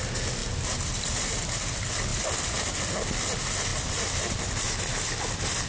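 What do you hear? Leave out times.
A cat licking the inside of a thin plastic shopping bag, the plastic crinkling softly with each lick in a quick, continuous series.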